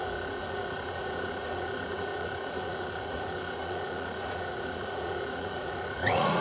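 Electric hand mixer running with a steady motor whine while cake batter is mixed. About six seconds in it gets louder and its pitch sweeps upward.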